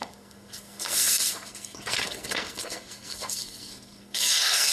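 A fixed-blade knife with a D2 steel blade slicing through a sheet of paper: two hissing slicing strokes, one about a second in and a longer, louder one near the end, with a couple of light clicks between them.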